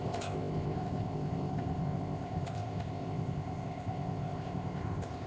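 Steady mechanical hum with a thin constant whine from the running Weber SmokeFire EX6 pellet grill's fan, with a couple of light clicks of metal tongs against the grill grate.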